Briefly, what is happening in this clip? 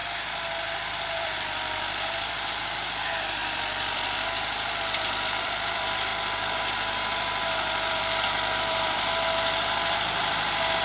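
Massey Ferguson MF 385 tractor's four-cylinder diesel engine running steadily under load while pulling an 11-tine cultivator through the soil. Its drone carries a slightly wavering whine.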